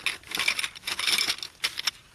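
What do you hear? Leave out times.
Tent gear being handled while pitching a tent: nylon tent fabric rustling and small hard parts clicking and rattling in irregular bursts.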